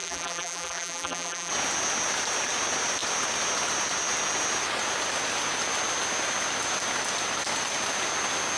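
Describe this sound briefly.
Steady rain falling.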